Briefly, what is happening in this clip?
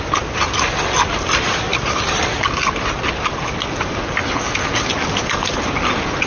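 People eating fish with their hands: irregular small clicks and smacks of chewing and picking at the fish, over a steady faint hiss.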